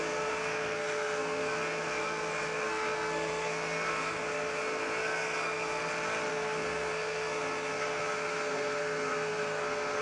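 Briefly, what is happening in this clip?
RC helicopter in flight heard from a camera mounted on it.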